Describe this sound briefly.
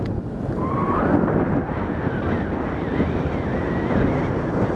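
Steady rushing of airflow buffeting the microphone of a camera carried by a paraglider pilot in flight.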